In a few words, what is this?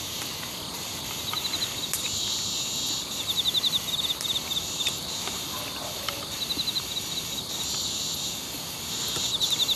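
insects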